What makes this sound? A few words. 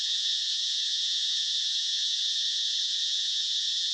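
animal chorus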